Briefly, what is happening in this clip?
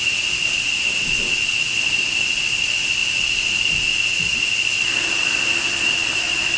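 Insects droning steadily: one high-pitched whine held without a break.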